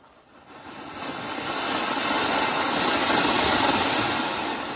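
Flowerpot ground-fountain firework burning: a rushing hiss of spraying sparks that swells from about a second in, peaks, and dies away near the end.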